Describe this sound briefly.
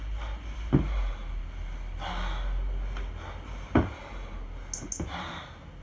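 Hard, rhythmic breathing of a kettlebell lifter working through one-arm jerks with a 24 kg bell, with sharp gasping breaths between reps.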